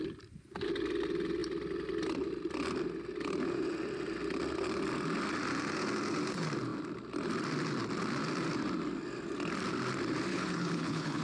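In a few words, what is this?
string trimmer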